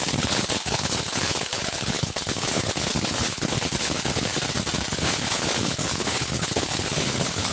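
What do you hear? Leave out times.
Ground fireworks, spark fountains and crackling set pieces, going off together: a loud, continuous hiss packed with rapid sharp crackles and pops that never lets up.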